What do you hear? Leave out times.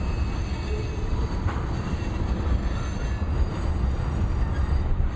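Railroad tank cars of a slow freight train rolling past: a steady low rumble of steel wheels on rail.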